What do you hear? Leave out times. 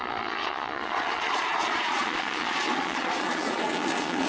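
Typhoon FGR4 jet fighter and Spitfire Mk Vb flying together overhead in formation.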